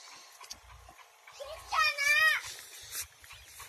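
A single wavering, bleat-like animal call about half a second long, about two seconds in, over faint low thumps.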